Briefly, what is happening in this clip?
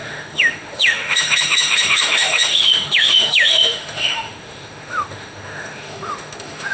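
Birds calling.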